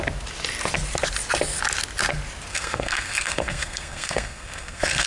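Scattered light clicks and rustles: footsteps on a hard floor and the crinkle of newspaper under hands on a table.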